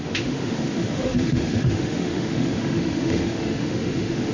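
Kitchen cooking noise: a steady low rumble with a few sharp clanks of cookware at the stove, three of them in quick succession about one and a half seconds in.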